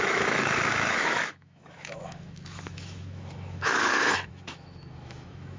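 Ryobi P516 18V cordless reciprocating saw cutting into a wooden 4x4 post, the blade rasping steadily through the wood, then stopping sharply about a second in; the owner finds it too weak to get through the 4x4. A short loud burst of saw noise comes a little past halfway, over a faint low hum.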